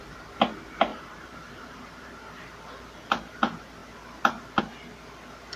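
Buttons clicking as they are pressed: three pairs of sharp clicks, each pair a fraction of a second apart, and a single click near the end.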